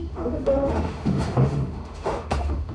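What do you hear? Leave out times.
Scattered, indistinct bits of voice.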